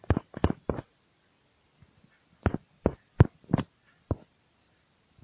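A run of short, sharp taps: about five in quick succession, a pause of about a second and a half, then about five more at roughly two a second.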